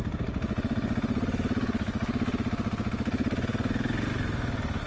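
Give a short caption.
KTM 690 single-cylinder engine running at low revs while riding slowly on a trail.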